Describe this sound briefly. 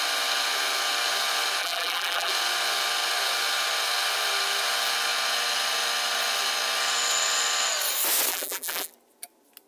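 Milling machine spindle running with a steady whine of many pitches as a two-flute 3/8-inch carbide end mill plunges a bore into a small part clamped to a fixture plate.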